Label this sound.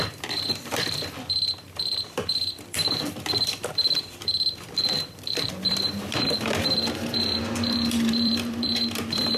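warning chime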